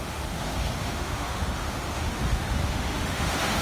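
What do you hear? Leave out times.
Ocean surf breaking and washing up a sandy beach, with wind rumbling on the microphone.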